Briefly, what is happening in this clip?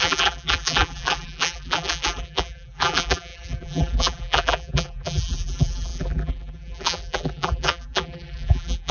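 Handmade paper blind bag being handled and touched on a desk.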